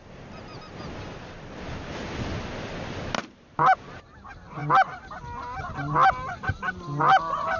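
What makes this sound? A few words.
goose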